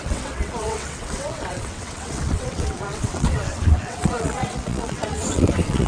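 Wind buffeting the microphone in uneven low rumbles, with voices in the background.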